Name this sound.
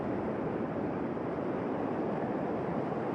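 mountain stream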